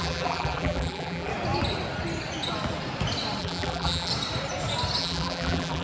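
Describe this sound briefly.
Basketball game sounds in a gym: a ball bouncing on the hardwood floor while players and spectators talk and call out, echoing in the hall.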